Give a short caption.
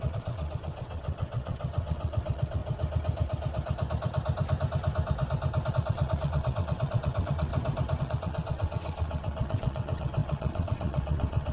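Small boat engine running steadily, its rapid firing pulses holding an even pace.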